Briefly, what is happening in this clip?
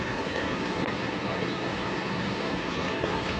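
Steady outdoor background hiss.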